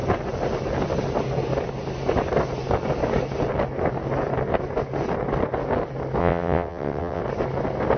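Wind buffeting the microphone on a motorboat under way, over the steady low drone of the boat's engine.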